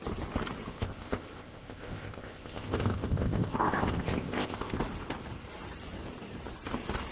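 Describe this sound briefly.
Wind rushing over a body-mounted action camera's microphone as a mountain bike descends a dirt singletrack at speed, mixed with the tyres rolling on dirt and short clicks and clatter from the bike.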